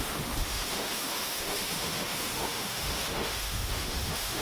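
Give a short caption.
Water spraying onto a car's bodywork as it is rinsed off after washing: a steady hiss.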